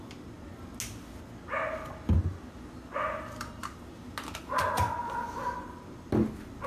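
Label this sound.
dog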